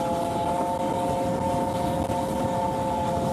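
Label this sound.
steam whistle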